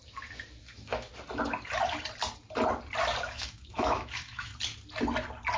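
Water splashing in a bathroom sink as shaving soap is rinsed out, coming in uneven surges.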